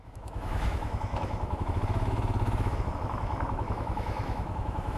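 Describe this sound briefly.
Motorcycle engine running while riding in traffic, heard from an onboard camera along with road and wind noise.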